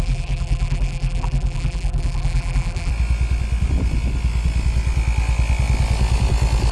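Portable electric tyre inflator running while it pumps up a motorcycle's rear tyre: the rapid, even chugging of its small piston compressor with a thin whine above it.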